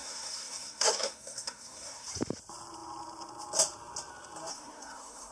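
Bamboo poles knocking against one another and the rim of a dye pot as skeins of dyed yarn are lifted and turned: a few scattered wooden clacks, with one duller thump about halfway through.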